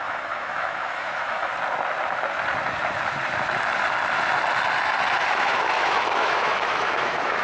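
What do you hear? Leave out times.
A Jeep Wrangler JK driving past on a gravel road.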